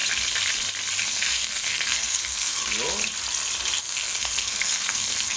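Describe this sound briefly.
Tuna steak shallow-frying in hot cooking oil in a metal wok: a steady sizzle as the first side sears.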